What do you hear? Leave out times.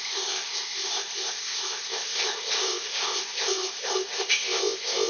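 Electric angle grinder with a sanding disc sanding a carved wooden car body: a steady motor whine with the rasp of the disc on the wood, the pitch wavering as the disc bears on the surface.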